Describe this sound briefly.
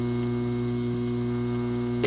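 Failing hard drive with a physically damaged disk assembly, powered up.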